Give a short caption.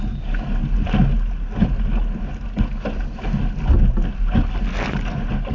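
Wind buffeting the microphone of a camera in the bow of a sailing dinghy, with water slapping and splashing against the hull as it drives through choppy water. The sound is a constant loud rush with frequent irregular sharp splashes and knocks.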